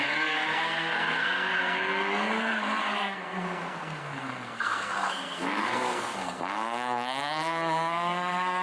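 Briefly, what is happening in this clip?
Peugeot 206 RC rally car's 2.0-litre four-cylinder petrol engine revving hard as the car pulls away and runs through the gears, its pitch climbing and dropping again and again with each shift and lift.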